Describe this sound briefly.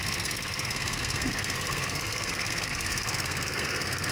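Engines of a JCB backhoe and a laterite stone-cutting machine running steadily, a low rumble under a high whirring band.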